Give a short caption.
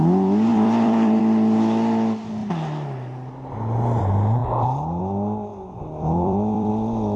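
1.6-litre Renault Clio rally car engine revving hard, the pitch climbing and dropping again and again through gear changes as the car drives a snowy special stage. Later come two loud close passes with a rush of tyre and wind noise. The sound is heard in several short takes with sudden cuts between them.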